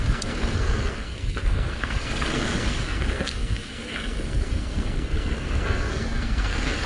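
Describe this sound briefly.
Mountain bike ridden fast down a dirt trail: tyres rolling over dirt and stones, the bike rattling with a few sharp knocks over bumps. Wind rumbles steadily on the helmet camera's microphone throughout.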